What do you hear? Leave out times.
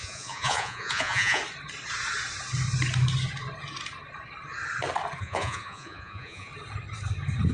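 A spoon stirring a wet batter of flour, egg, sugar and milk in a bowl, making a steady wet mixing sound with occasional sharp clicks of the spoon against the bowl.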